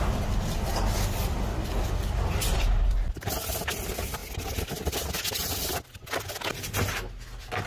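Hand sanding with 400-grit sandpaper on a painted 5.0 engine badge plate, a steady scratchy rubbing that cuts back the paint on the raised lettering. The rubbing stops about six seconds in, followed by a few light clicks of handling.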